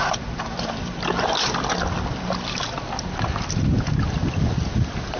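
Small splashes and sloshes of water with scattered clicks and knocks, the loudest a sharp splash about one and a half seconds in, from a plastic basin of live fish and shallow paddy water being handled.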